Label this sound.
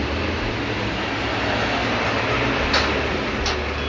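traffic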